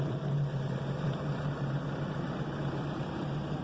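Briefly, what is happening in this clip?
Case 580ST backhoe loader's diesel engine idling steadily, heard up close.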